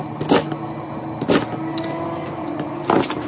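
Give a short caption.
Chef's knife chopping through cabbage onto a plastic cutting board: about eight sharp, unevenly spaced strikes, over a steady low hum.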